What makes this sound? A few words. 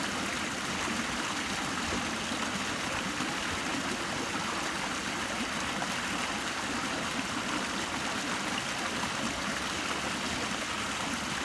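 culvert outflow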